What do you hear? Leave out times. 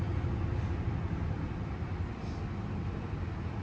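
Steady low engine and road rumble of a moving city bus, heard from inside the cabin.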